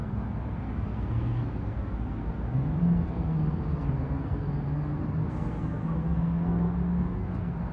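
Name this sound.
traffic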